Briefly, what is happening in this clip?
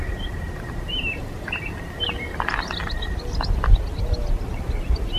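A cat hissing in short breathy bursts.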